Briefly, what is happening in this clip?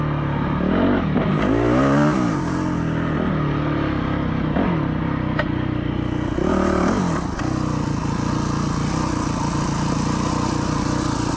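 Yamaha WR250F's four-stroke single-cylinder engine being ridden hard, its pitch rising and falling over and over as the throttle is opened and closed through the gears.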